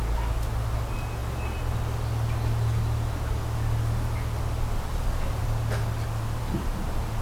Juniper Island, ON, Canada - Juniper Island Porch
On the porch of the Juniper Island Store (before it opened for the summer season), looking out over Stony Lake, on a warm sunny day. Recorded with Line Audio OM1 omnidirectional microphones and a Zoom H5.
Peterborough County, Ontario, Canada